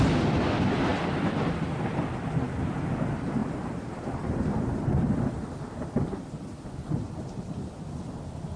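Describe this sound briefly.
A thunderclap breaks suddenly.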